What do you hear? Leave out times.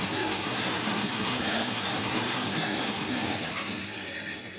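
A train passing over a level crossing at speed, with rumbling wheels on the rails.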